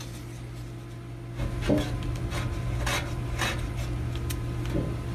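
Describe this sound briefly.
Scrubbing rust and old grease off a wet steel popcorn-popper pan. A few faint scrapes come first.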